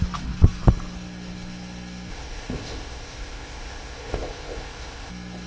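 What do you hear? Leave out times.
Steady electrical mains hum.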